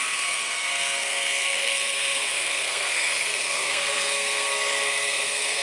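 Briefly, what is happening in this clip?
Handheld angle grinder with a thin cut-off disc cutting through sheet metal, a steady high-pitched grinding screech as the disc runs along the cut.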